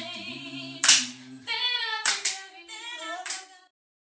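A cappella gospel quartet singing in harmony while clapping, with a clap about every second. The low voice drops out partway through and the higher voices fade out near the end.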